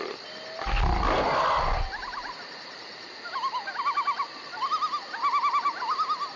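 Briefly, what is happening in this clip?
A lion roaring.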